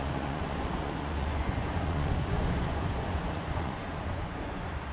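Wind buffeting the microphone: a steady low rumble that swells and eases a little, with a hiss above it.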